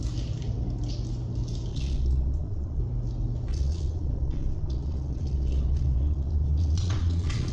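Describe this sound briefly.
Sticky pink butter slime made with air-dry clay being kneaded and stretched by hand, giving faint, irregular wet squishing and clicking sounds.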